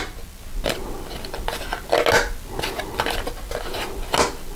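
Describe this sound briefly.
Embroidery floss being pulled out of the slits of a cardboard friendship-bracelet loom by hand: soft rustling of thread on cardboard.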